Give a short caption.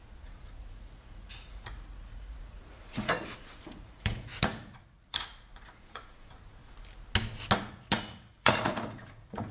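Sharp metallic knocks and clinks of a sharpened old drill bit being worked against the steel shield of a ball bearing clamped in a bench vise, prying the shield off. The knocks come singly and in small groups.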